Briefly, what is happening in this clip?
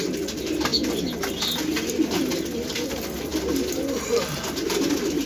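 Many domestic pigeons cooing at once, their low calls overlapping into a steady, unbroken chorus.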